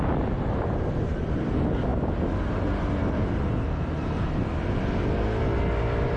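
Wind buffeting the microphone over the low rumble of a motorcycle riding along a street. About four and a half seconds in, an engine note rises in pitch as the engine speeds up.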